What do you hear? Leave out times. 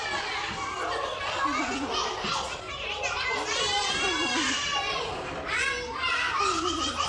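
A roomful of young children talking and calling out over one another, many high voices overlapping without a break.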